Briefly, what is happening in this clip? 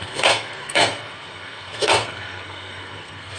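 Kitchen knife chopping boiled, peeled potatoes into small pieces on a plastic cutting board: five sharp knocks of the blade hitting the board, unevenly spaced.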